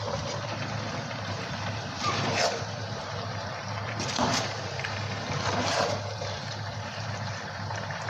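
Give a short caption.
A spoon stirring thick vegetable soup in an aluminium pot, with several sharp knocks and scrapes of the spoon against the pot.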